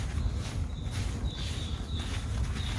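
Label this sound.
paper towel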